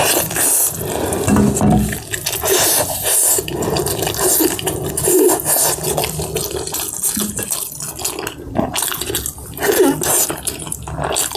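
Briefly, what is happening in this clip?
Close-miked wet chewing, biting and lip-smacking of braised meat torn off the bone by hand.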